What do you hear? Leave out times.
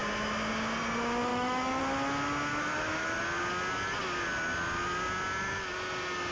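Sport motorcycle's inline-four engine heard on board at track speed, with steady wind rush.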